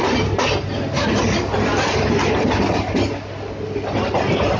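Local train running through a station yard, heard from inside the coach: a steady rumble of wheels on rails with scattered clicks over joints and points, dropping a little in loudness about three seconds in.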